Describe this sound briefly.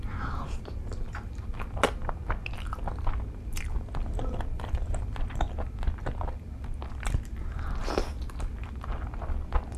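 Close-miked eating: biting and chewing mouthfuls of chicken curry and rice eaten by hand, a steady run of irregular sharp wet clicks and crunches from the mouth.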